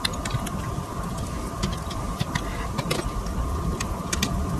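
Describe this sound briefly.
Small irregular clicks and taps of a screwdriver and small parts being handled while screws are taken out of a cassette deck's front-panel assembly, over a faint steady hum.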